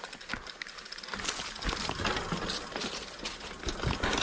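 Mountain bike riding down a rutted dirt trail: tyre noise over dirt and dry leaves with rapid rattling and clicking from the bike, and knocks as it hits bumps. The noise gets busier and louder about one and a half seconds in.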